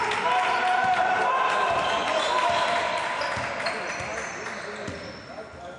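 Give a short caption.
A basketball being dribbled on a hardwood court in a large, echoing gym, with short squeaks and players' voices shouting.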